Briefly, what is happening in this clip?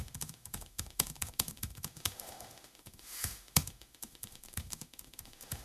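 Typing on a computer keyboard: a steady stream of key clicks.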